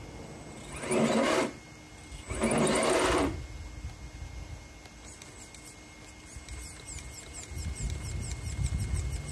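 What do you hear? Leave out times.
RC scale crawler driving through mud: its electric motor and drivetrain whine in about five short, loud bursts of throttle, with a lower rumble between them as it crawls. A faint steady high tone runs underneath.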